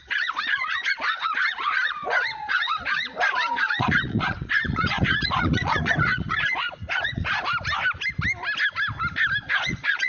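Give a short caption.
Several dogs barking and yapping at a monitor lizard, many short high-pitched barks and yelps overlapping without a break.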